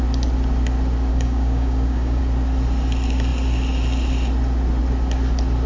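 Steady low hum with a few faint clicks, and a brief higher hiss with a faint whine from about three seconds in to about four and a half.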